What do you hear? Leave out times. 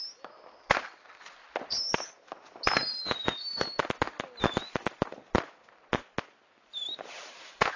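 A box of bottle rockets going off in a rapid, irregular volley: many short rising whistles as rockets launch, mixed with dozens of sharp pops and bangs from their reports.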